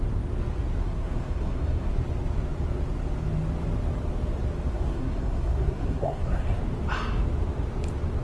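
Steady low outdoor background rumble, with a short bump about halfway through and a brief breathy puff near the end as cigar smoke is blown out.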